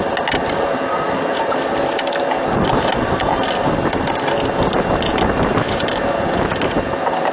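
Light, scattered clicks and rattles of small hardware and tools being handled while the old fish finder and its wiring are taken off the boat.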